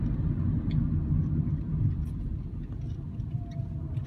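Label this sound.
car interior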